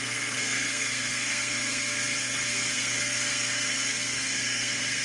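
Aquatec 220 psi pump running steadily, a constant hum under an even hiss of water spraying under pressure into a plastic bucket.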